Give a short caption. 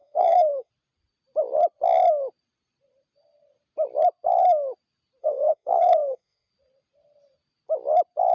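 Spotted dove cooing.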